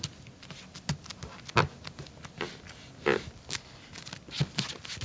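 A run of irregular knocks and taps, with three louder short noisy bursts about a second and a half apart.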